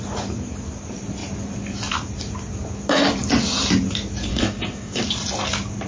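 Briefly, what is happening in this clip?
Instant noodles being slurped and chewed in close-up, with several wet slurps.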